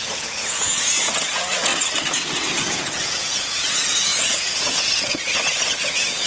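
Radio-controlled monster trucks racing over a dirt track: their motors whine and the tyres scrabble and crunch over the dirt.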